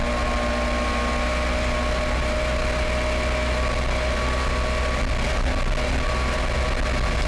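The 1979 Ford Escort Mk2 rally car's Connaught Warrior 2.4 engine running hard at steady revs in sixth gear, heard loud from inside the cabin.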